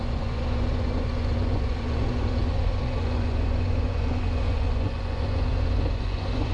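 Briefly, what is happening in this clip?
Motorcycle engine running steadily on the move, a constant drone over low road and wind rumble.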